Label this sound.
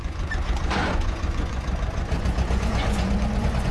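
tractor engine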